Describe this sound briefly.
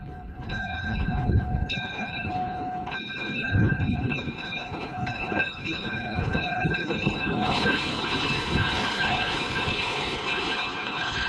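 Steam locomotive whistle, several tones sounding together, blown in the grade-crossing pattern of two long blasts, a short and a long.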